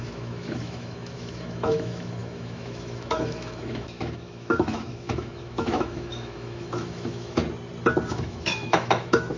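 A spoon stirring soaked crushed wheat (jareesh) in a cooking pot: irregular scrapes and clinks against the pot, coming thicker near the end, over a steady low hum. The sound cuts off suddenly about a second before the end.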